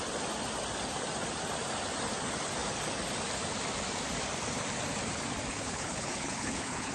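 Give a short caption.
Steady rush of a flowing stream's water.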